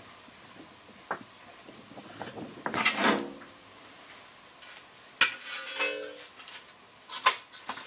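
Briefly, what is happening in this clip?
Thin sheet-steel repair panel being handled and fitted against a wheel arch: a series of light metallic clanks, clicks and scrapes.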